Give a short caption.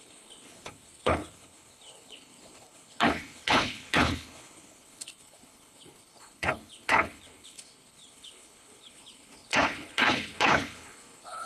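Hammer driving nails through thin wooden slats into the frame of a slatted crate, in short runs of two to five blows with pauses between.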